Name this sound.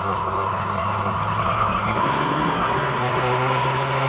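vehicle engine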